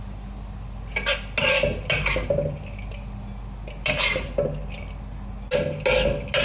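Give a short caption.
Metal wok spatula scraping and knocking against a wok as fried rice is scooped out, in runs of several quick strokes with short pauses between runs.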